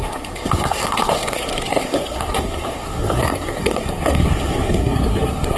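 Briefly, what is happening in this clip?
Mountain bike rolling over a rocky dirt trail.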